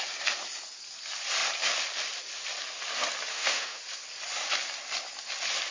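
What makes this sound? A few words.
tarp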